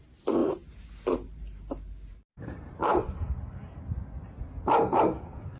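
Shar-pei puppy barking: one bark about two and a half seconds in, then a quick double bark about two seconds later. Before them comes a run of short, evenly spaced sounds, about one every two-thirds of a second.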